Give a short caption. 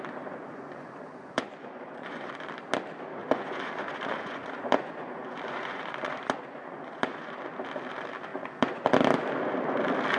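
Distant fireworks going off: sharp bangs at irregular intervals over a continuous din of further bursts.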